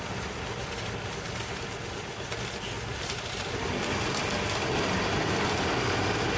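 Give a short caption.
Isuzu Erga Mio bus's inline-six diesel engine running under way, heard from inside the cabin.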